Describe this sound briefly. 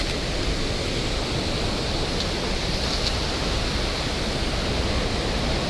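Steady rushing of a river's whitewater rapids.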